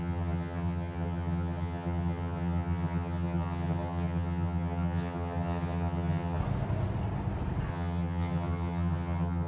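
Tyne and Wear Metro Class 994 Metrocar running along the line, heard from inside the carriage: a steady low rumble of the moving train.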